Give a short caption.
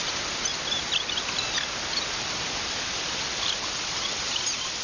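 Steady rushing of a waterfall pouring into a rocky pool, with a few faint short high sounds scattered over it.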